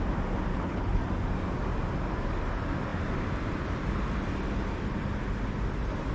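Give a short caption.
Continuous city street traffic: cars and buses running along the road.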